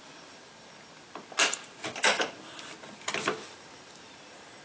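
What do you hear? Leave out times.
A snowmobile battery and its cable terminals being fitted by hand: irregular clicks, knocks and rustles of plastic caps and metal parts.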